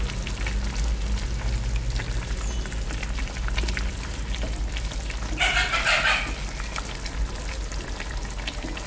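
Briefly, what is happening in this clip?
Chicken curry in a pan crackling and sizzling faintly as it cooks, stirred with a wooden spatula.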